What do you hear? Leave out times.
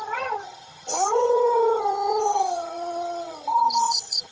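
An animal howling.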